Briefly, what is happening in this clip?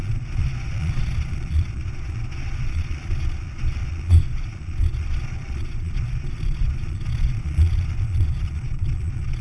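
Open-top sports car driven hard on an autocross course.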